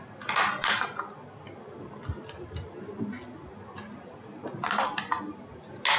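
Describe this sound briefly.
A man clearing his throat and taking short, noisy breaths in scattered bursts.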